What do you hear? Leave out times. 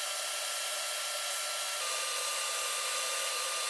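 Glass bead blasting cabinet: the compressed-air nozzle blasting glass bead media onto pistol parts, a steady hiss.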